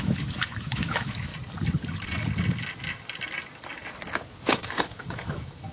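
Fishing reel on a float rod cranked in while a small fish is brought in and swung out of the river, giving a run of irregular clicks and rattles with two sharper clicks about five seconds in. Water lapping and a low rumble underneath.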